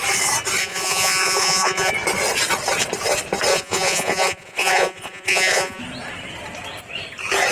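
A spatula stirs thick, bubbling sugarcane jaggery in a metal wok, scraping and clicking irregularly against the pan. The scraping eases off for a couple of seconds about two-thirds of the way through. The jaggery is being boiled down toward the set needed for sesame laddus.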